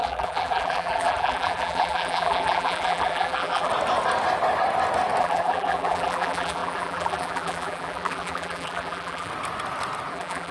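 MTH RailKing O-gauge 0-6-0 steam switcher model and its freight cars running past on three-rail track, wheels clattering steadily over the rails along with the locomotive's running sound. The sound fades through the second half as the train moves away.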